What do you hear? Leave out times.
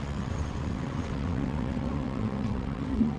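Steady city street traffic: the low, even running of vehicle engines on the road.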